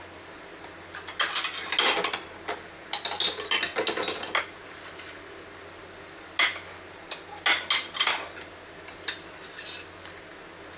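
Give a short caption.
A metal spoon clinking and scraping against a stainless steel pot and glass canning jars as hot okra is spooned into a jar through a canning funnel.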